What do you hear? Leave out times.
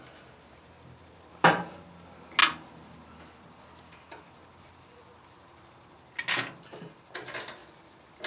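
Scattered clinks and knocks of metal parts and tools as a mini bike's carburetor and throttle linkage are handled on the engine: about a dozen short, sharp sounds with quiet gaps between them.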